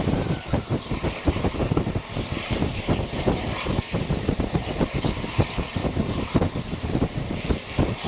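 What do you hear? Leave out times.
Wind buffeting the microphone through the open window of a moving old-type passenger coach, over the train's running noise. The sound is a loud, uneven rush with no steady beat.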